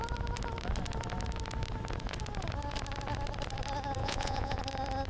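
Motorbike being ridden: a steady buzzing engine whine that drops a little in pitch about halfway through as the bike slows for a turn, and cuts off near the end. Wind buffeting and road bumps knock on the camera mic throughout.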